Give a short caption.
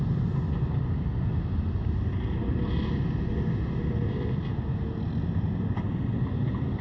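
Jet engines of a Mitsubishi MRJ90 regional jet running as it moves on the runway: a steady low rumble.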